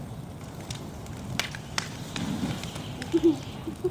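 Fire burning through a wooden structure: a steady rush of flame with sharp cracks of burning wood, two loud ones about one and a half and two seconds in.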